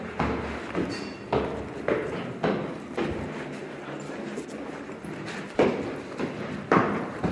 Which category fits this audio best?
Sound effects > Human sounds and actions